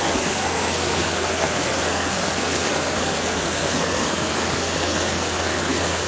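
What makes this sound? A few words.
river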